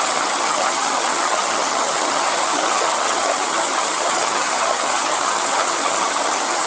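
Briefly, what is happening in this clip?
Small mountain stream rushing.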